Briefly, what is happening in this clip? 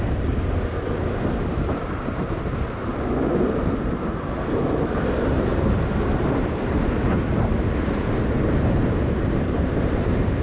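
Motorbike riding: its engine running under a steady rush of wind noise, with the engine note falling and rising in pitch in the later part.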